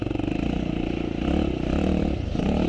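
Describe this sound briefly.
Classic motocross motorcycle engine running hard, its revs and loudness rising and falling again and again as the bike is ridden.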